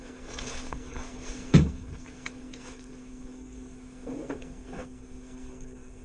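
Bowfishing line being hand-pulled in from a kayak: faint rubbing and small clicks of handling, with one dull thump about one and a half seconds in, over a steady low hum.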